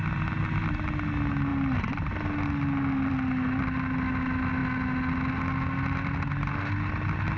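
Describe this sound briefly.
Race car engine heard on board at high revs, its pitch climbing and dropping sharply several times as it changes gear, with wind rush over it.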